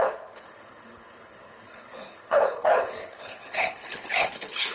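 English bulldog barking in excitement: one loud bark at the start, two more about two and a half seconds in, then a quick run of smaller barks.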